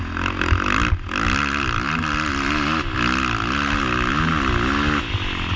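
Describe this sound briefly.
Honda TRX450ER quad's single-cylinder four-stroke engine revving up and down over and over, with its pitch rising and falling and a few brief drops off the throttle. Sharp knocks and clatter run through it.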